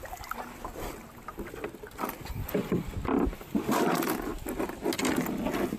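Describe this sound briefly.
Irregular knocks and bumps against a small boat's hull, with water sloshing around the boat.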